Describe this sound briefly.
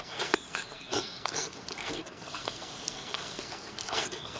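A person eating offal stew with chopsticks from a wooden bowl: slurping broth with the lips at the bowl and chewing, with short clicks scattered throughout.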